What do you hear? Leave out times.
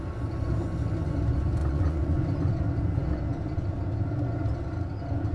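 Duewag M6D articulated tram no. 291 running along the line, heard from on board.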